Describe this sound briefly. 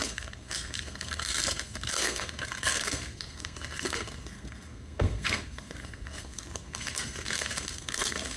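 Topps Allen & Ginter baseball card pack wrappers being torn open and crinkled by hand, in repeated bursts pack after pack, with a few soft knocks in between.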